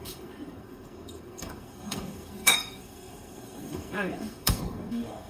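Kitchen handling sounds around an oven and stovetop: a few light knocks, then a sharp metal clink that rings briefly about halfway through, and a hard knock near the end, with low voices in between.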